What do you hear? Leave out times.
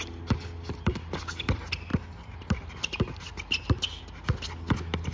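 Basketball bouncing on a hard court.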